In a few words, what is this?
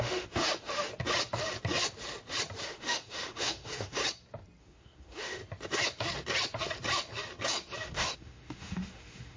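saw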